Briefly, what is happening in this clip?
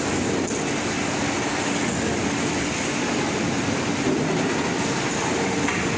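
Plastic injection moulding machine and conveyor running: a loud, steady mechanical noise.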